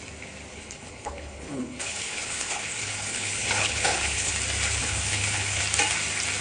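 Sprouted green gram frying in a kadai as it is stirred: a sizzle that starts suddenly about one and a half seconds in and grows, with a few sharp clicks of the spatula against the pan.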